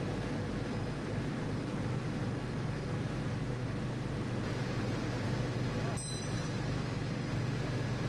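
Steady factory machinery hum and rumble, with one sharp metallic clink about six seconds in.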